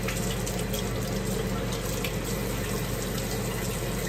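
Kitchen faucet running in a steady stream into the sink while vegetables are rinsed under it, with a few faint ticks of handling.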